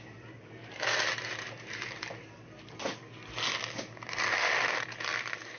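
Food packaging being handled: plastic and cardboard crinkling and rustling in several irregular bursts, the loudest near the end, with a sharp click about three seconds in.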